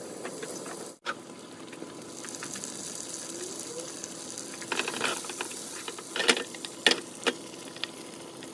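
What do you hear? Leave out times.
Hot oil sizzling in a frying pan as thinly sliced onion fries for a curry garnish, stirred with a wooden spatula.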